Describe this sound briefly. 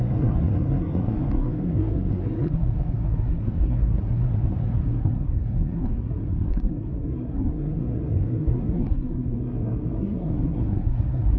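Mercedes-AMG GT S 4.0-litre twin-turbo V8 heard from inside the cabin while driving at speed.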